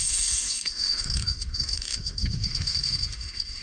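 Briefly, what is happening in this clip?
Steady high-pitched chirring of insects.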